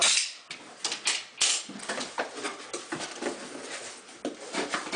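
Cardboard shipping box and its packing being handled and pulled open: an irregular run of rustles, scrapes and knocks, loudest just after the start and about one and a half seconds in.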